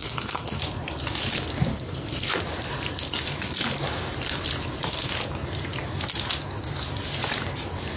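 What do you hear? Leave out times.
Hands squeezing and swishing wet cement and baking soda paste in a tub of water: continuous squelching and sloshing, broken by many irregular sharp splashes and drips.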